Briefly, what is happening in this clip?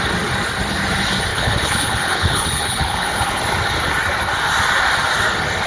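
Turbine helicopter's engine and rotor running on the ground during startup: a steady rushing noise that grows slowly louder.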